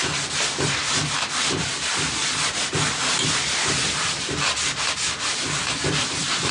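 Damp cloth rubbing back and forth over a chalk-painted pine cabinet panel in repeated short strokes as a wet paint wash is wiped back. There is one sharper click about three and a half seconds in.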